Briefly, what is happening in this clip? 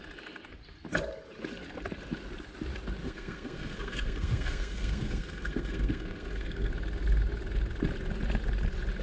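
Mountain bike ridden along a dirt forest trail.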